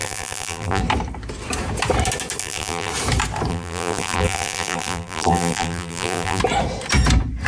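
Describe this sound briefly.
Ratchet working a stubborn bolt loose on a car's front brake caliper: bursts of rapid clicking, metal-on-metal knocks.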